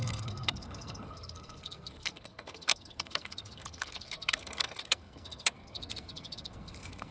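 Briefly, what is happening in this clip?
Scattered metallic clinks, clicks and rattles of a wrench, bolts and steel fence rails as the rails are being unbolted from a cast-iron contractor table saw.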